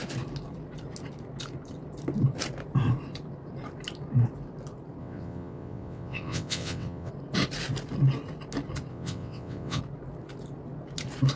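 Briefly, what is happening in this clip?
A person biting into and chewing a fried fish fillet sandwich, with scattered soft crunches and clicks.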